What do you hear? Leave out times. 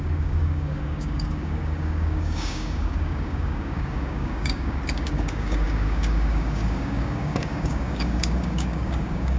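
A steady low mechanical hum.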